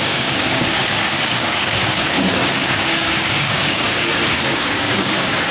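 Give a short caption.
A model train running on a model railway layout: a steady, even rushing noise of the train rolling along the track.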